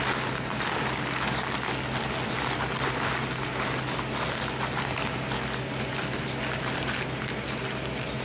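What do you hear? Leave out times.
Plastic courier mailer bag crinkling and crackling as hands handle it and open it, over a steady low hum.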